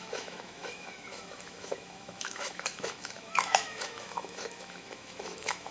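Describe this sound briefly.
Close-up eating sounds: chewing and mouth noises, with a spoon and fork clicking and scraping against a plate.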